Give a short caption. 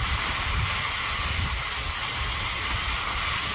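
Oxy-fuel cutting torch on a motorized track cutting machine burning through steel plate: a steady hiss of the torch jet.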